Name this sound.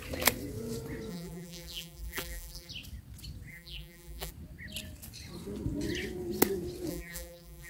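cow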